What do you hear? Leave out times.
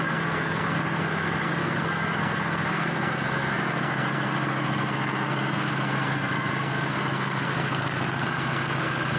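A few clicks.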